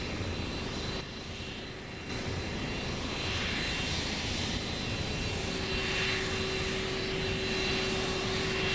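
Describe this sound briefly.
Boeing 767-300 freighter's twin turbofan engines running at taxi power.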